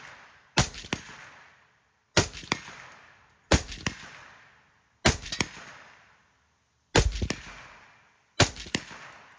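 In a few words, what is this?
rifle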